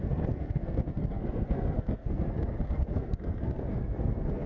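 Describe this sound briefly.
Wind buffeting the microphone of a bonnet-mounted camera, a dense, steady rumble. Under it is the running engine and road noise of a 1979 Land Rover Series 3 109" driving on the road.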